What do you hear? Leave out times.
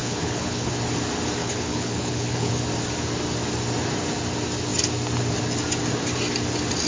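Steady hum of a running household machine, with a low drone and a higher steady tone, unchanging throughout. A few faint short taps or scratches come through here and there.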